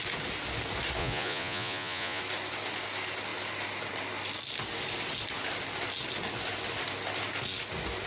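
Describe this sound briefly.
Vacuum cleaner running steadily with a constant motor hum, broken by irregular short, high crackles.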